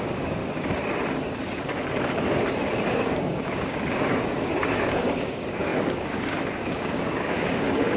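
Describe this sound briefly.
Wind rushing over a helmet-mounted camera's microphone while riding a mountain bike on dirt singletrack, with tyre noise and short rattles from bumps in the trail.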